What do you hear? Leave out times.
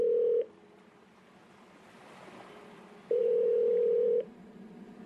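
Telephone signal tones.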